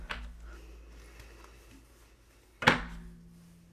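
Tarot deck being handled for shuffling on a wooden desk: a soft knock just after the start and a sharp, loud knock near three seconds in, with faint card rustle between.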